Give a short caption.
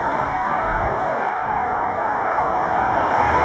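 High-speed passenger trains on the line.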